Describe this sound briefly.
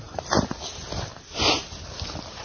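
A long-handled metal digging tool cutting into turf and soil, making short crunches and scrapes at irregular intervals, with footsteps on grass.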